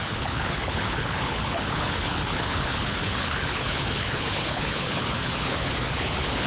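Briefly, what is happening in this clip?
Steady rushing noise of a flooded road, from water flowing across the street and wind on the microphone.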